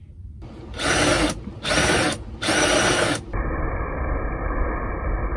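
Cordless drill with a Forstner bit boring a finger-pull hole in a plywood drawer front: three short bursts with the motor whine rising and falling in each, then a steadier, duller run.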